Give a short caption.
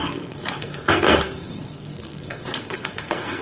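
Handling clatter of an analog multimeter and its test leads being picked up and set down on a TV power-supply circuit board.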